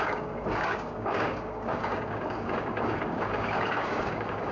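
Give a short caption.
SOR NB 12 city bus running.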